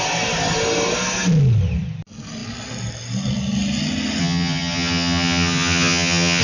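Pulling tractor's engine running hard at full throttle during a tractor pull, its pitch falling sharply about one and a half seconds in as the power comes off, then cut off abruptly.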